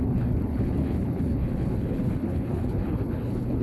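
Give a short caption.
Steady low rumble of a car moving along a road, heard from inside the cabin, with a faint high steady tone throughout.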